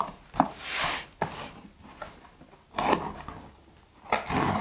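Cardboard shipping box being opened by hand: packing tape picked at and pulled off, and the cardboard flaps scraping and rustling, in a few scratchy bursts with some sharp clicks.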